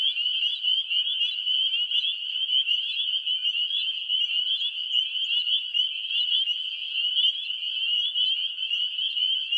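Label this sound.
frog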